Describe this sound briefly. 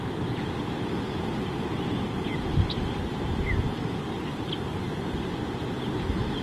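Wind rumbling on an outdoor microphone, with a couple of dull knocks, and scattered short faint bird chirps.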